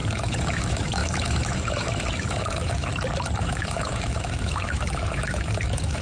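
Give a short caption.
Water pouring steadily from a bamboo spout onto wet rocks, a continuous trickle and patter of small splashes into a shallow stream.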